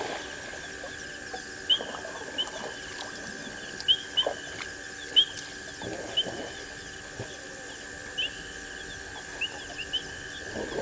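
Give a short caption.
Night ambience at a bush waterhole.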